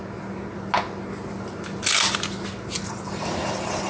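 A small click, then a brief louder clatter a little after two seconds as a whisk knocks against a stainless steel saucepan, followed by soft stirring of the melted butter, over a low steady hum.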